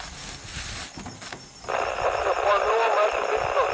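Indistinct, muffled voices with a narrow, radio-like sound, starting about two seconds in after a short stretch of noise with a few knocks.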